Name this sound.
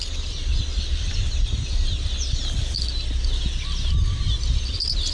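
insects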